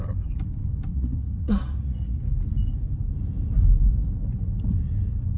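Steady low rumble of a car heard from inside the cabin while it is being manoeuvred into a parking spot, with a few faint clicks and a brief louder rumble about four seconds in.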